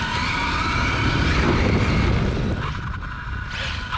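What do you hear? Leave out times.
Onboard sound of a 1/8-scale 6S electric on-road RC car: its brushless motor whines up and down in pitch with the throttle, over steady tyre and road noise.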